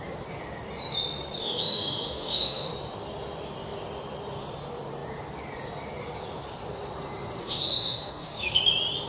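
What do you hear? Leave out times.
Forest ambience of small birds chirping and calling.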